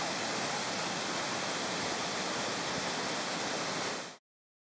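A waterfall close by, a steady loud rush of falling water and spray that cuts off suddenly about four seconds in.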